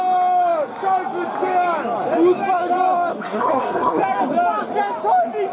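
Football crowd voices: one long, held call that drops away about half a second in, then many people talking and shouting over one another.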